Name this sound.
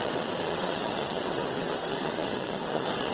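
freight train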